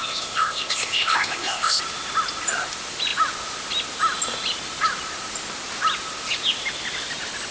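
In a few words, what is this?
bird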